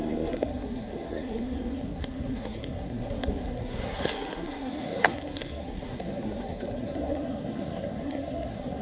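A small engine running steadily in the background, a constant droning hum. A few sharp clicks and scrapes of gloved hands handling gear close by, the loudest about five seconds in.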